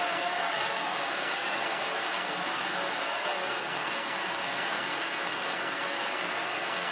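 Steady rushing, blower-like noise of the microwave plasma jet rig. A faint wavering whine on top of it stops about half a second in, around when the plasma goes out.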